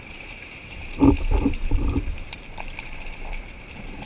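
Muffled underwater sound picked up by a camera in its housing: a steady hiss with faint scattered clicks. About a second in comes a low rumble in three quick pulses, lasting about a second.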